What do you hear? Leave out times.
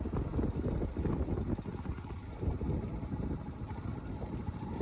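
A motor vehicle running.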